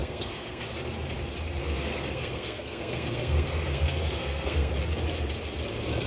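Steady low rumble of rolling wheels, with faint irregular clacks.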